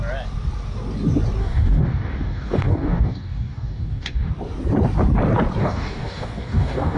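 Wind buffeting the microphone over the rush of water along the hull of a sailboat under way, in uneven gusts, with the loudest surge about four and a half seconds in.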